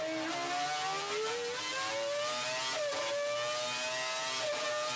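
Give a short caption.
Renault Formula One racing engine running on a test bench at very high revs, its pitch wavering.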